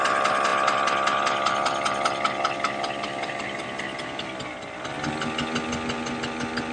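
Electric motor of a converted VéloSolex moped whining steadily as it drives the front wheel, with a regular light knocking from a rubbing brake. The pitch dips briefly a little past halfway, then the motor runs down and stops just before the end.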